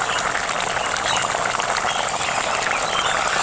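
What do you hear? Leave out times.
Chicken feet curry boiling steadily in a large wok over a wood fire, thick liquid bubbling and popping.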